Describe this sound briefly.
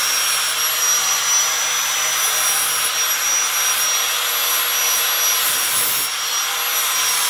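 Angle grinder with a disc grinding the steel of a knife blade: a steady high whine over a grinding hiss.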